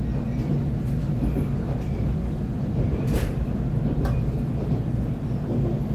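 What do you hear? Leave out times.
Former JNR express-type electric train running, heard from inside the passenger car: a steady low rumble of the car on the rails, with a few sharp clicks along the way.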